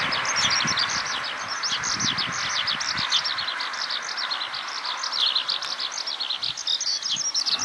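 Eurasian skylark singing: a continuous stream of rapid high chirps and trills. A broad hiss underneath fades away over the first three seconds.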